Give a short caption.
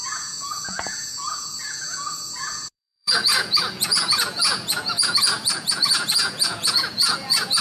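Recorded chirping animal calls.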